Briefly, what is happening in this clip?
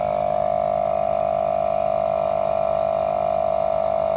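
Ridgid 18V cordless high-pressure tire inflator running to pump up a tire aired down to 15 PSI: a loud, steady whine over a fast mechanical chatter.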